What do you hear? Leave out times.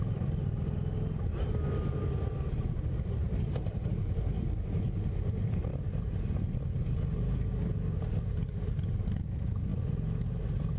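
Motorcycle engine running steadily at low road speed, heard from the bike itself, among other motorcycles, with a few brief rising and falling engine tones from bikes revving nearby.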